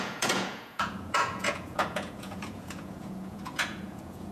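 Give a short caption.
Hammer blows on a steel car frame rail, each strike ringing briefly.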